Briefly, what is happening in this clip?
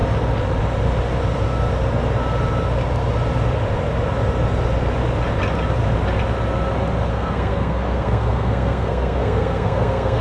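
Cat 304D mini excavator's diesel engine running steadily with hydraulic work, and its travel alarm beeping at a steady pace for much of the time while the machine tracks.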